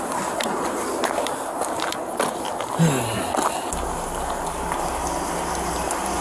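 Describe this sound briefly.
Scattered clicks, knocks and footsteps on gravel as a car's passenger side is searched.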